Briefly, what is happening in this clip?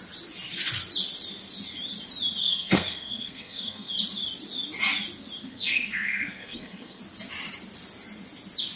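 Recorded birdsong playing from a television: repeated quick runs of high chirps and trills over a steady high-pitched ring.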